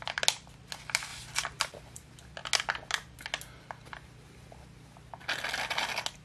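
Foil drink pouch crinkling and crackling in the hands while it is sipped through a straw: a run of sharp irregular clicks, then a denser rustle lasting under a second about five and a half seconds in.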